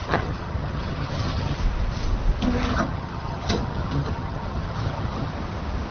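Scattered short knocks and clatters of hand tools and materials being handled, about four in all, over a low steady rumble.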